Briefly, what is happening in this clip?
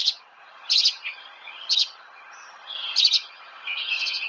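Small birds chirping and tweeting in quick, repeated high calls, some as short falling notes.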